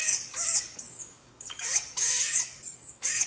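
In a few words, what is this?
marmoset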